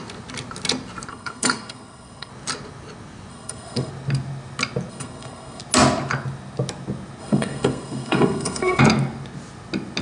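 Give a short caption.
Light metallic clicks and ticks of needle-nose pliers working the thin waggle arm wire onto the metal waggle arm bracket of a liquid level controller. The clicks come irregularly.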